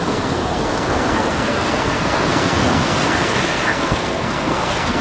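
Surf washing onto the beach in a steady rush, with faint voices of a crowd in the background.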